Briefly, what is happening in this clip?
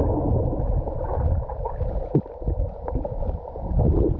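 Sea water splashing as a man swims at the surface.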